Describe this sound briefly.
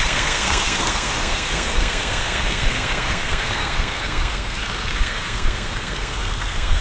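Wind buffeting the microphone in gusty low rumbles over a steady rushing hiss.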